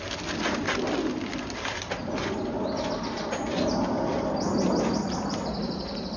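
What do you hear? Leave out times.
A pigeon cooing repeatedly, with small birds chirping, while a charcoal bag rustles and a few sharp clicks come from charcoal being handled into a small portable barbecue.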